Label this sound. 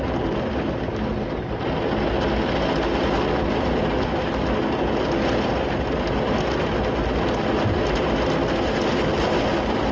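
rain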